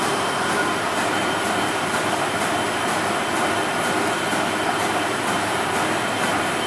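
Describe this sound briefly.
Wolf paper sheeter with inline printing unit running at speed: a steady, loud mechanical clatter with a fast, even rhythm and a steady whine over it.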